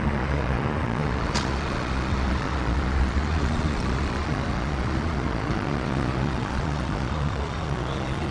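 A motor-vehicle engine running steadily with a low hum, over road-traffic noise, and a single short click about one and a half seconds in.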